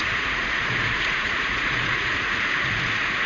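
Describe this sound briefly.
Steady rushing of whitewater river rapids.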